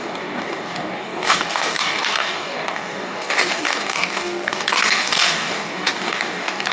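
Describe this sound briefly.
Footsteps crunching over a floor of broken glass.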